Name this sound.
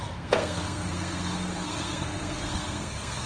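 workshop noise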